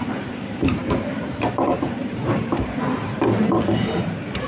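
Screwdriver checking and tightening the screws on an Ametek vacuum cleaner motor: a series of small, sharp metallic clicks and taps at irregular intervals.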